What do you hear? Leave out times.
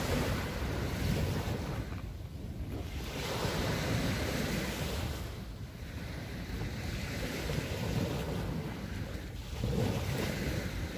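Small waves breaking and washing up on a sandy beach.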